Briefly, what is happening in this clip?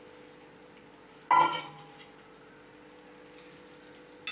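Boiled-and-fried baby potatoes dropped from a steel bowl into an aluminium kadai of simmering masala.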